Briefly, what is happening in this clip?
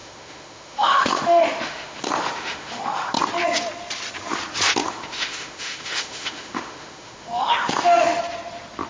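Tennis rally on clay.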